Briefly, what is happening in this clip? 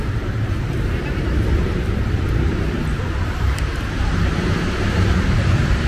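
City street traffic.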